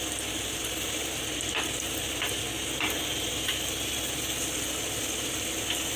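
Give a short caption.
Samosas deep-frying in hot oil in a non-stick pan: a steady sizzle, with a few light clinks of a steel spoon against the pan as they are turned.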